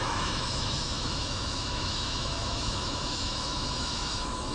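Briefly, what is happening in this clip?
Eurocopter EC135 P2+ helicopter running on the ground before takeoff: its twin Pratt & Whitney PW206B2 turboshaft engines whine steadily under the rush of the turning rotor.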